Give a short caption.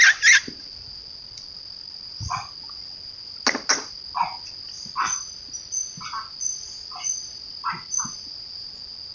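Steady high-pitched insect drone of forest crickets or cicadas.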